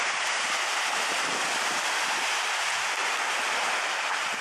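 Small waves breaking and washing up a sandy beach: a steady hiss of surf.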